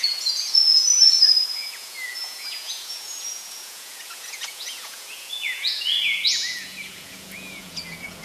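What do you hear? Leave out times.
Wild birds calling and singing in eucalypt bushland: a chorus of short chirps and whistles.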